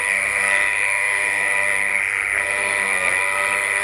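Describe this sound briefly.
Racing outboard motor of a C-class runabout race boat running at high revs, heard from aboard the boat.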